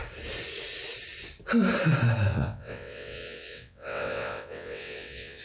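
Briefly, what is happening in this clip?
A man breathing hard through his open mouth, drawing and blowing out one rasping breath after another against the burn of hot chili peppers.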